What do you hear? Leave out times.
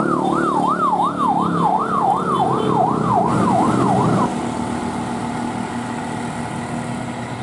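Heavy diesel truck engines and road traffic on a steep climb.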